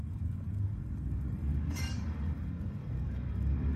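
A metal spatula clinks once as it is set down, about two seconds in, over a steady low rumble.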